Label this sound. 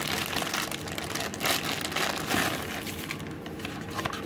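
plastic wrapping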